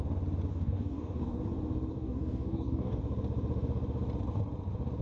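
Honda CB500F's parallel-twin engine running steadily under way from the rider's seat, with a brief dip in loudness about four and a half seconds in.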